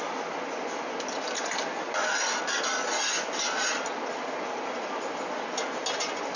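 Metal spoon stirring beans and broth in a metal pot, scraping and clinking against the pot for about two seconds, then a couple of short clinks near the end.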